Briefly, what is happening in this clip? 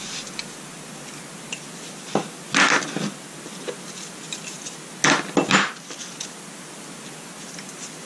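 Lengths of 12 mm square metal bar being picked up, set down and knocked together on a workbench mat: irregular sharp clacks and taps.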